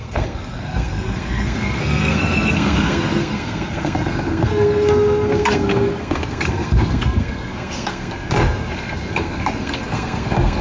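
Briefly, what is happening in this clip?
McNeilus rear-loader garbage truck running as it pulls up to the next stop.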